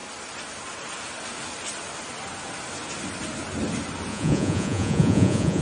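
Steady rain hiss with a low roll of thunder that swells in the second half and is loudest near the end.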